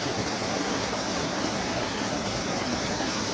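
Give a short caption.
Steady rush of a shallow mountain river flowing over big boulders.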